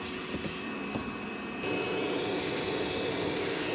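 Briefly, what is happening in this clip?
Portable wet/dry shop vacuum running steadily with a high whine, sucking up aluminum drilling chips.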